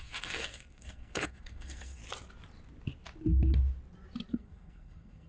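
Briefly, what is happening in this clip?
Plastic wrapping being torn and crinkled off a spun sediment filter cartridge.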